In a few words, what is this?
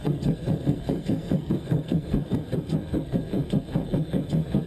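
steam locomotive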